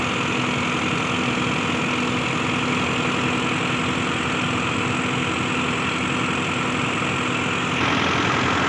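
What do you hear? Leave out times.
Belarus tractor diesel engine running steadily on a stationary stand, belt-driving a grain mill through a line shaft.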